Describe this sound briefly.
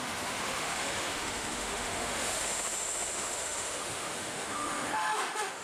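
Close road traffic.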